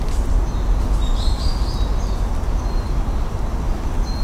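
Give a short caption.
Outdoor ambience: a steady low rumble.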